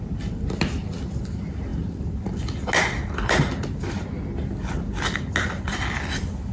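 Light clicks and knocks of a metal puttu maker tube against a ceramic plate as steamed puttu is pushed out of it, the sharpest pair a little after two and a half seconds in, with soft rubbing sounds later on.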